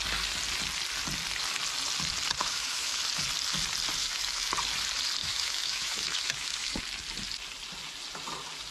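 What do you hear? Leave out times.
Chicken pieces, peppers and onions sizzling in a frying pan while a utensil stirs them, clicking against the pan now and then.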